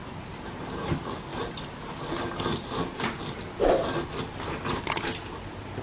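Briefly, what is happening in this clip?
Clementine halves twisted by hand on a plastic citrus reamer: wet squeezing and crackling in spells as the juice is pressed out and drips into the container, with a few sharp knocks.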